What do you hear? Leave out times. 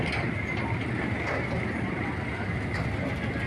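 Pickup truck moving slowly over rough ground with its engine running, its body and metal stock rails rattling and giving a few sharp clanks.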